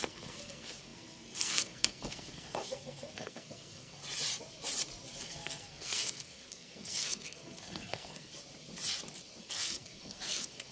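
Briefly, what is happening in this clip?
A sheet of paper being slit again and again with a sharp golok (machete) blade: a run of short, crisp cutting and rustling sounds, a common test of an edge's sharpness. Chickens cluck in the background.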